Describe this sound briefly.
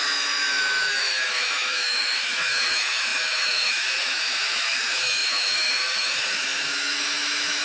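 Handheld power tool running continuously at high speed, a loud steady whine that drifts slightly in pitch as it works against the steel rebar.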